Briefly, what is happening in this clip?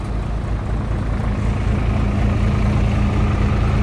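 Swaraj tractor's diesel engine running steadily under load, driving a side-tokri thresher as crop is fed in, with the machine's broad rushing noise over the engine.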